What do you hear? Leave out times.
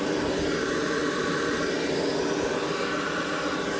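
Small Bauer shop vac running in blower mode, its hose pushing air through a hot tub's pump and jet plumbing to clear out leftover water before winter.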